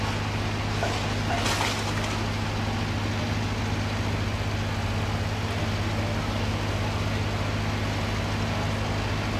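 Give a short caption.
Heavy vehicle engine idling steadily, a constant low hum, with a few faint clicks and knocks over it.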